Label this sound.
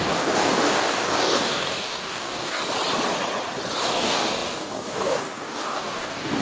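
waves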